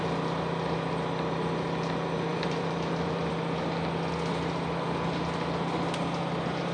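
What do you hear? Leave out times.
Cabin sound of a diesel railcar running at a steady speed: the constant drone of its diesel engine over steady rail and running noise.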